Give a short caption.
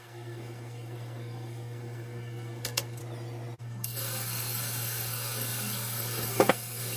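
Water running and splashing into a stainless steel sink as cooked somen noodles are drained and rinsed in a strainer.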